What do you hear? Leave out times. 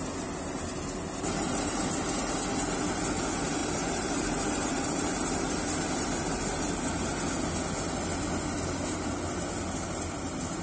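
Kartar 4000 combine harvester running steadily while cutting a paddy crop: its engine and threshing machinery make a constant mechanical din.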